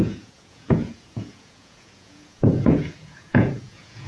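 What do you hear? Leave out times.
A wooden cutting board knocking and scraping against a wooden countertop as it is handled and stood upright.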